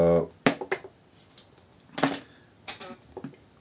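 About half a dozen light, scattered clicks and taps from handling a cordless compressor's rubber air hose and clip-on valve chuck and pressing the buttons on its control panel.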